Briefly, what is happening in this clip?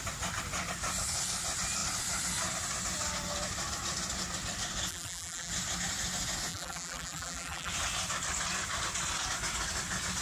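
Steam traction engines running, a big Case among them.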